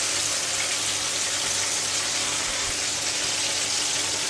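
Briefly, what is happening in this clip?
Flour-coated chicken wings deep-frying in hot oil.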